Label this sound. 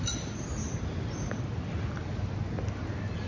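cable plug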